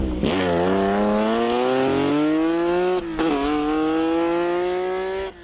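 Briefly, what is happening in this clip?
Lancia Stratos HF Group 4 rally car's Ferrari Dino V6 engine at full throttle, its pitch climbing in repeated rising sweeps and dropping back at each upshift.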